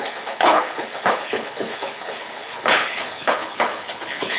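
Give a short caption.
Short, irregular strokes of a small hand-held item rubbing and scraping across the side of a mold.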